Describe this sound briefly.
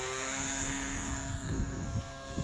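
The DLE 20cc single-cylinder two-stroke gasoline engine and propeller of an RC model airplane, running steadily in flight.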